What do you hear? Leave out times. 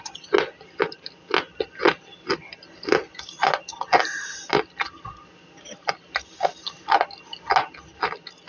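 Slate pencil being bitten and chewed close to the microphone.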